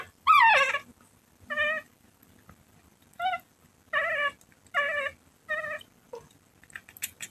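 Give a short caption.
Baby monkey calling faintly.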